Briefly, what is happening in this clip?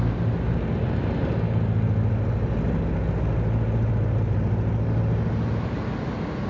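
Junkers Ju 52's three BMW 132 nine-cylinder radial engines droning steadily in cruise, heard inside the aircraft as a low hum over rushing airflow.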